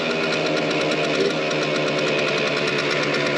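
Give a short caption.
Small motorbike engine of a 180cc project bike running at high, fairly steady revs while riding, with a fast pulsing beat.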